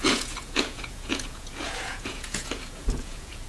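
A person chewing a crisp, thin savoury rice cracker (Bourbon Usuyaki petite cracker), with close crunches about twice a second that fade in the last second.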